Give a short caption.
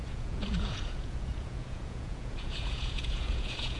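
Striped bass thrashing and splashing at the water's surface beside a kayak while being grabbed by hand.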